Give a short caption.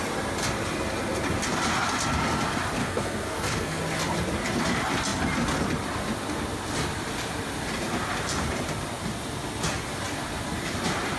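Poultry processing-line machinery running, a MOBA Maxipack automatic chicken bagging machine among it.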